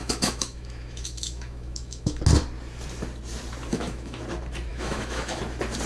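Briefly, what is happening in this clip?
Packing tape being cut and a cardboard box opened by hand.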